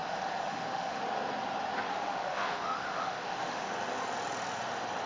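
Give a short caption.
Steady outdoor background noise with a constant low hum, like distant traffic.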